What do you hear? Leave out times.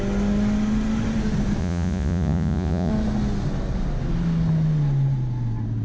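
2017 Honda Civic Type R's turbocharged 2.0-litre four-cylinder engine, heard from inside the cabin, revving up and falling back over and over as the car is driven hard through corners. There are a few brief dips where the throttle is lifted.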